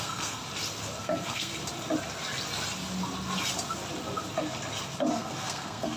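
Wooden spoon stirring thick hog plum pickle around a wok: faint scraping with a few light clicks and knocks against the pan, the sharpest one late on.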